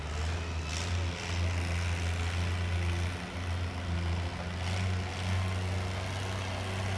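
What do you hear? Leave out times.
Antique farm tractor engine running hard under load, pulling a weight-transfer sled.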